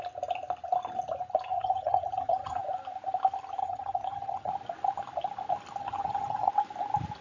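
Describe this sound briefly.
Water spurting from a straw into a glass jar: one steady, fluttering tone that creeps slightly up in pitch, pushed out by air from a balloon stretched over a water-filled plastic bottle.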